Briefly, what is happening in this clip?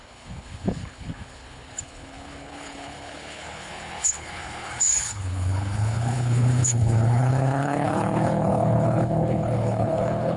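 Subaru Impreza WRX's turbocharged flat-four engine revving hard as the car slides through deep snow.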